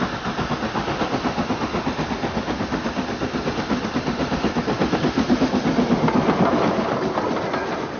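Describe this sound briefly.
Steam locomotive approaching under steam, its exhaust chuffing in rapid, even beats over a steady hiss.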